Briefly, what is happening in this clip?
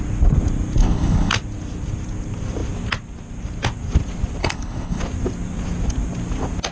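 Plastic retaining clips of a gaming laptop's bottom panel snapping into place as it is pressed down along its edge: about ten sharp clicks at irregular intervals.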